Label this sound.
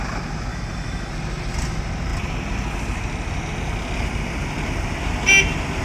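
concrete mixer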